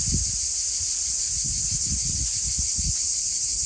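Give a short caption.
Steady, high-pitched chorus of insects chirring without a break, with short low rumbles now and then underneath.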